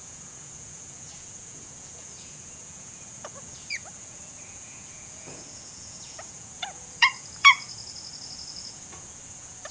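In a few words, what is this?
parakeet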